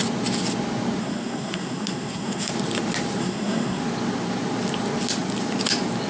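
A cat pawing at and licking a flat paper cutout on a wooden desk, giving five small sharp clicks and taps, the loudest near the end, over a faint steady hum.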